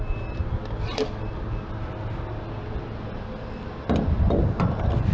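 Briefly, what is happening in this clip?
Fuel pump nozzle handled.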